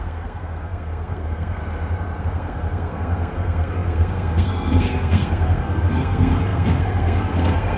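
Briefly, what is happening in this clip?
Two diesel road-switcher locomotives approach and pass close by, their engines' low drone building up.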